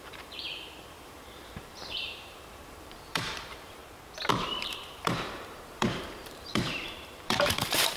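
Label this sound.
knife chopping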